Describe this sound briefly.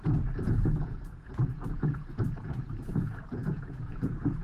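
Sea water rushing and splashing along the hull of an outrigger canoe under paddle, with wind on the microphone.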